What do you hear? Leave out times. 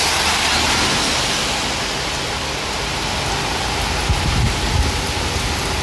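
Steady rain falling on a wet road, with three or four vehicles passing one after another, each a swell of tyre hiss through the water that rises and fades away.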